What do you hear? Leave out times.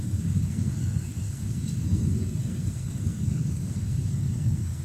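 Heavy thunderstorm rain pouring down.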